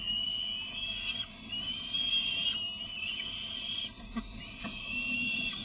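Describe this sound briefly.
Peregrine falcon chicks begging at a feeding.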